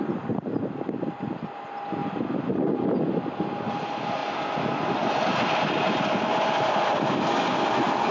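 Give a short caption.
Class 754 'Goggles' diesel locomotive hauling an express train approaches and passes.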